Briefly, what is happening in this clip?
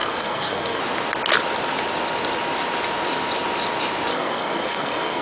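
Kitten suckling at a puppy's belly: soft, irregular little sucking clicks.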